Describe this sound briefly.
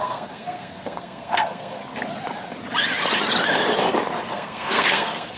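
Radio-controlled monster trucks driving through mud and grass, motors and tyres running.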